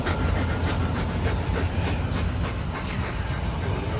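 A dog panting close by, quick steady breaths, over a steady low hum.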